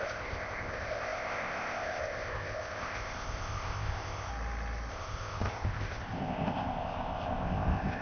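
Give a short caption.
Compact diesel tractor with a front loader running while it pushes snow, its engine steady underneath and a whine that rises and falls in pitch several times as the tractor moves back and forth.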